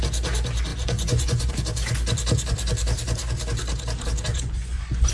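Plastic scratcher tool scraping the coating off a scratch-off lottery ticket in rapid back-and-forth strokes, which die away about four and a half seconds in.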